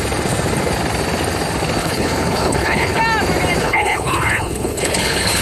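Helicopter rotors and engine running steadily in a film soundtrack, with two short runs of high falling chirps about two and a half and three and a half seconds in.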